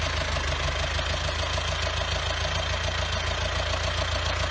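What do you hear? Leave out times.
International Harvester 785 tractor's diesel engine running at a steady low speed with an even throb as the tractor drives slowly and turns.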